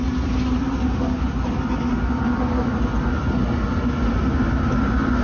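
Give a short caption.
Consist of Canadian Pacific and CSX diesel-electric freight locomotives passing close by, engines running with a loud, steady low hum over the rolling train.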